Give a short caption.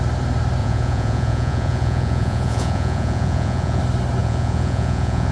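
Farm tractor engine running steadily at a constant speed, its pitch unchanging.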